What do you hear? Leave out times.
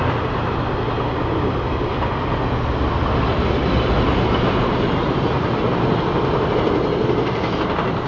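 GO Transit commuter trains.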